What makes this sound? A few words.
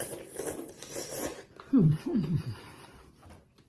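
noodle slurping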